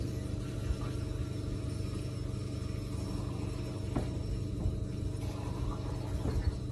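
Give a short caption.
A few faint knocks and clicks of a plastic gas can being handled while the sawmill engine's fuel tank is refilled, over a steady low hum and faint insect chirping.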